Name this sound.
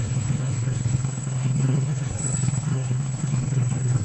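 vehicle engine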